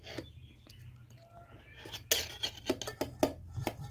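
Metal spoon clinking and scraping against a stainless steel bowl as a toddler scoops up her food, a rapid run of sharp clicks, about five a second, starting about two seconds in.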